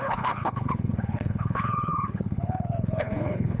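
Motorcycle engine running steadily at low speed, a constant even pulsing throughout, with a few short voice sounds over it.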